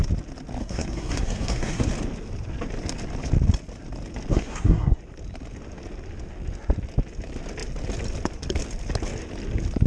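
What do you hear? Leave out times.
Mountain bike descending a rocky dirt trail at speed: tyres rolling over dirt and stones and the bike rattling, with several sharp knocks over bumps. Wind buffets the microphone throughout.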